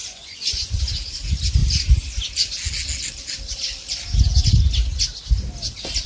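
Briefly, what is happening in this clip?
Birds chirping steadily in the background.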